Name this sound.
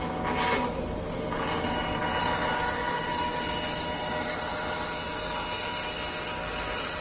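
bandsaw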